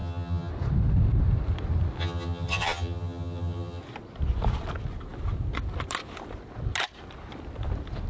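Sharp metallic clicks of a rifle being loaded and readied: a quick double click about three seconds in, then single clicks about six and seven seconds in, as the magazine is seated and the action worked. A low rumble of handling runs under the first two seconds.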